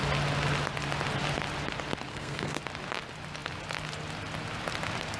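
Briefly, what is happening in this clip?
Steady rain falling, with frequent sharp taps of drops landing close by.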